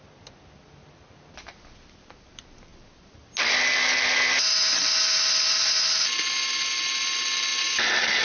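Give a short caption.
A few faint clicks.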